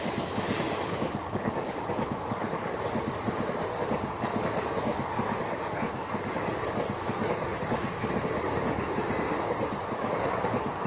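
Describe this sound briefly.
Indian Railways WAG-9H electric locomotive's air horn ending a blast as the train approaches, the train growing louder.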